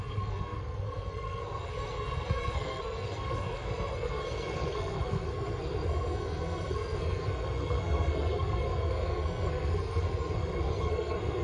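BART Fleet of the Future train pulling into an underground station and running along the platform: a steady rumble with a steady high whine over it, growing louder about halfway through as the cars pass close by.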